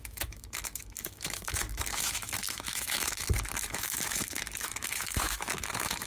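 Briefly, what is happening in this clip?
Foil wrapper of an O-Pee-Chee Platinum hockey card pack crinkling and tearing as it is opened by hand.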